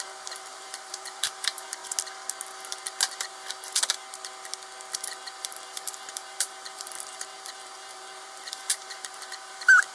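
Light clicks and taps of hard plastic and metal parts being handled as an in-tank fuel pump is worked into its plastic bracket, scattered irregularly over a faint steady hum. A short squeak near the end is the loudest sound.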